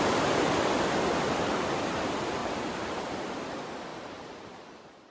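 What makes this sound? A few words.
ambient noise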